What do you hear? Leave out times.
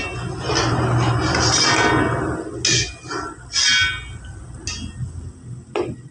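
A metal slotted spoon knocking and scraping against a metal wok while fried prawn fritters are scooped out of the oil.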